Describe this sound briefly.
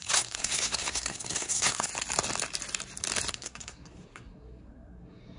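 Foil wrapper of an Upper Deck hockey card pack crinkling and tearing as it is ripped open by hand.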